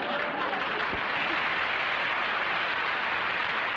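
Audience applauding, a steady dense clapping that holds at one level throughout.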